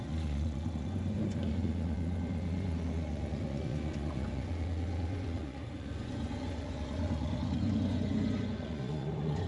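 Rock buggy's 4.3-litre Chevy V6 engine running at low revs as it crawls over boulders. The revs dip briefly a little past halfway, then build again near the end.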